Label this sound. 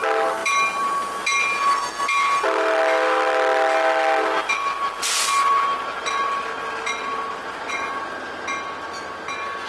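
freight train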